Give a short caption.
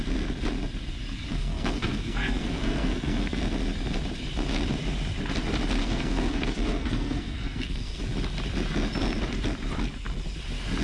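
Mountain bike riding on a trail: a continuous rumble and clatter of the bike rattling over rough ground, with a few brief easings along the way.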